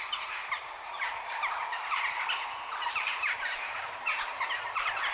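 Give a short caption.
Jackdaws calling: a busy, unbroken stream of short, sharp calls following one another quickly and often overlapping.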